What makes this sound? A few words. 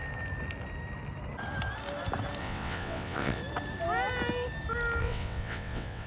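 ride-on toy motor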